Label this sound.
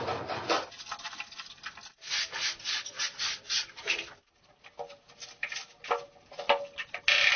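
tiling trowel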